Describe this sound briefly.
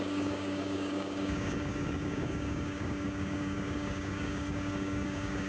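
A boat's engine running steadily at an even speed, a constant hum with an unchanging pitch.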